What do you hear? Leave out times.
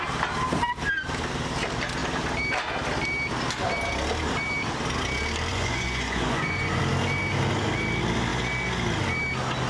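Forklift engine running as it works.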